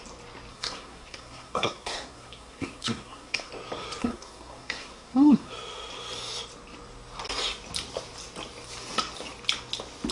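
People eating with chopsticks: chewing and mouth sounds, with chopsticks clicking against ceramic bowls and plates, and one louder dull knock about five and a half seconds in.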